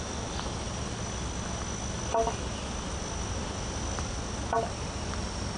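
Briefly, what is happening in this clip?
Insects in summer vegetation droning steadily on one high tone.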